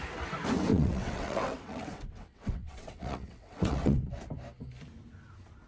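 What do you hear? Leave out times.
A plywood sheet being slid and set into place on a plywood frame: wood scraping on wood with several knocks.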